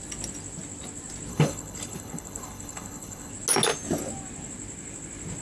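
Metal knocks and clinks from a car alternator being handled and turned over: one knock a little under one and a half seconds in, then a short, sharper rattling clatter a couple of seconds later.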